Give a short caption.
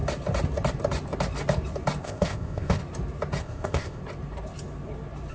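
Potatoes being slid by hand across the slicing blade of a metal box grater, cutting thin slices.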